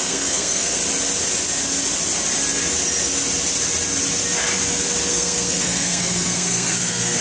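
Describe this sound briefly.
Haas MDC500 CNC machining center running: a loud, steady hiss with faint humming tones that come and go.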